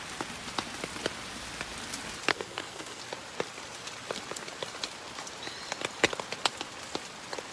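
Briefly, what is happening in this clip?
Rain falling on the tent and tarp fabric, heard from inside the tent: a steady hiss with many irregular drops tapping on the nylon.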